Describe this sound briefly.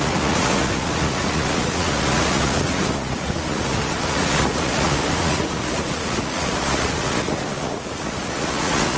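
Motorboat under way at speed: water rushing and churning past the hull, with a steady low engine drone underneath and wind buffeting the microphone.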